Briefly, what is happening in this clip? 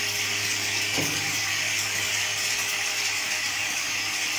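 Vibratory bowl feeder running, with a steady low electromagnetic hum under the dense rattle of yellow insulated ring terminals shaking up its spiral track.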